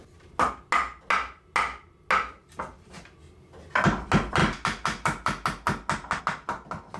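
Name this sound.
drill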